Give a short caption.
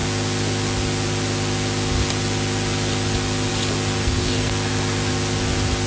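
Steady electrical mains hum, a buzz with many evenly spaced overtones, over constant hiss. A few very faint soft rustles show through.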